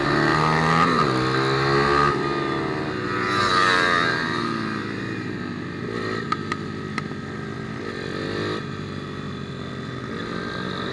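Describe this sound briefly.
Onboard sound of a 160cc single-cylinder four-stroke pit bike engine at racing speed, its pitch sweeping up again and again as it accelerates through the gears and dropping back off the throttle into corners.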